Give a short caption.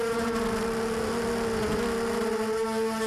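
Motors and propellers of a 250-size FPV racing quadcopter whining, recorded up close by its onboard camera.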